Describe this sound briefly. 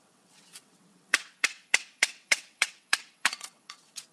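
Knife working kindling on a wooden stump.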